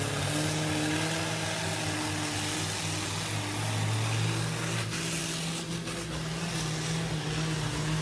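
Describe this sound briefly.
A pulling tractor's engine running hard at high, steady revs under load as it drags the sled down the track.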